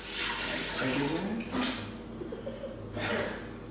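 Soy milk pouring in a steady stream from a glass jug into the stainless steel inner pot of an Instant Pot pressure cooker. The stream thins out after about two seconds as the jug empties.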